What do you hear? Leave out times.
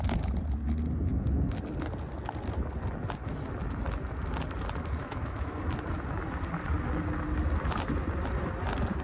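A vehicle in motion: steady low rumble and ride noise with frequent rattles and clicks.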